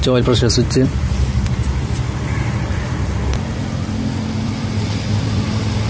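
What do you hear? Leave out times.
A steady low mechanical hum, as of an engine running, holding even throughout.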